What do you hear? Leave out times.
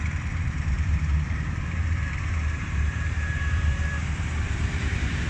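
Diesel farm tractors running as they drive past one after another, a steady low engine rumble.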